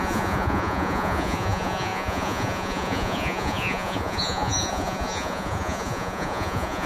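A few brief, faint bird chirps over a steady outdoor background hiss and rumble.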